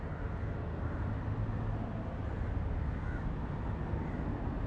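Steady road traffic noise from passing vehicles, an even low rumble with a hiss.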